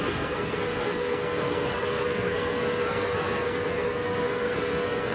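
A steady mechanical drone with a constant tone, holding level throughout, typical of a large machine such as ventilation or a blower running.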